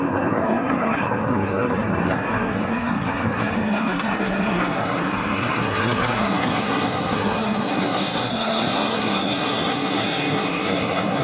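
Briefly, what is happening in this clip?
Boeing 767-300ER airliner on final approach with gear down, its Rolls-Royce RB211 turbofans running loud and steady as it passes low overhead.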